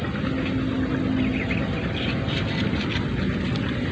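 Steady low outdoor rumble, like a distant engine, with a held low hum from about half a second in that stops a little over a second later. Faint short high chirps come in the second half.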